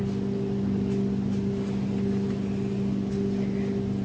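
A steady low hum made of several even tones, with no clear sound of the sausage slices being set down.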